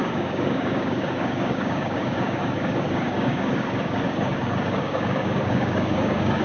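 Rice-husking mill (paddy huller) running steadily while it hulls paddy: a loud, even mechanical noise with a low hum underneath.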